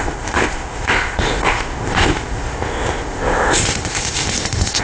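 A baton striking the spine of a Fox Aruru folding knife, driving its blade through holm oak: sharp knocks about two a second, then a pause, then a quick run of lighter rapid clicks near the end.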